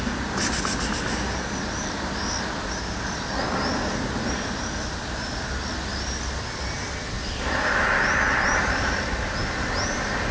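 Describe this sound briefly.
Outdoor ambience: a steady low rumble.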